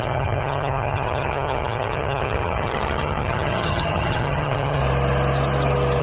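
Swaraj 744 XT tractor's three-cylinder diesel engine running hard under load as it pulls a heavily loaded trolley up out of a rut. The engine note is steady and rises slightly in pitch about two-thirds of the way through.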